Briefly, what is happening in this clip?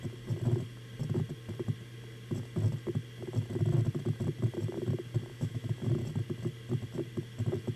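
Seagate Enterprise Capacity 2.5 HDD v3 (ST1000NX0313), a 1 TB 7200 rpm drive, seeking hard during an operating-system boot. The head actuator makes rapid, irregular clicking and chattering over the steady hum of the spindle, with a few short quieter spells.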